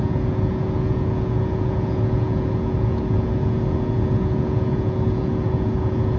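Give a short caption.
Boeing 737-800 in its climb-out, heard from the passenger cabin: the CFM56-7B turbofans and rushing air make a steady, loud drone with a low rumble and a constant hum on top.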